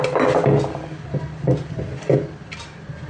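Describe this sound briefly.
Clinks and knocks of a large glazed ceramic serving plate and utensils being handled: about a dozen strikes, several ringing briefly.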